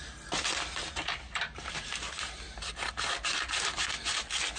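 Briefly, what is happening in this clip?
Plastic zip-lock bags of small Lego parts being handled: irregular crinkling with scattered light clicks.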